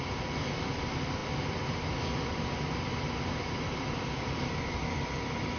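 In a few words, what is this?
inducer motor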